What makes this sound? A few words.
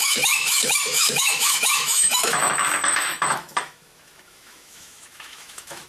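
hacksaw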